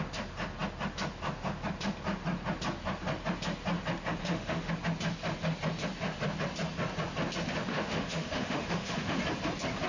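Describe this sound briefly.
Steam locomotive pulling away.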